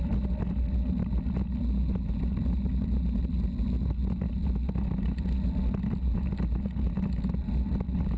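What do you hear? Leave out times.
Steady, loud low rumble of wind on the microphone of a mountain bike riding a rocky dirt trail, with a few knocks and rattles from the bike over stones.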